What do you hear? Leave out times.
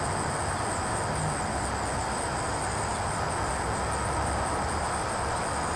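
Crickets trilling steadily, a faint high-pitched insect chorus over a low background hiss.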